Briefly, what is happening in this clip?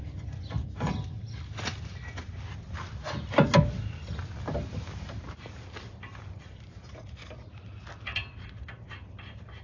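Metal clinks and knocks of hand tools and brake parts during a brake pad change at a pickup's front wheel hub.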